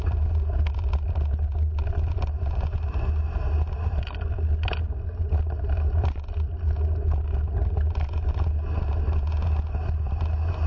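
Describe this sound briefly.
Wind rumbling steadily on a handlebar-mounted action camera's microphone as a mountain bike rolls down a dirt trail, with frequent rattles and knocks from the bike over bumps.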